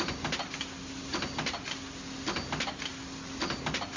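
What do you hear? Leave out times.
Aluminium foil container press line running: the press and foil feed make a rhythmic clatter of repeated knocks and clicks over a steady hum.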